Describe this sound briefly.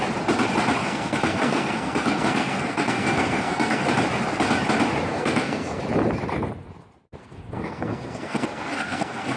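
Mehran Express passenger train rushing past a station platform at speed, its coach wheels clattering over the rail joints under a steady roar.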